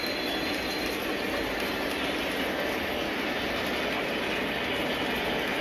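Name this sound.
model train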